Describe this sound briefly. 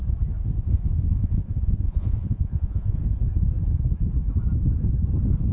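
Inside a moving city bus: a loud, steady, deep rumble of engine and tyres on the road.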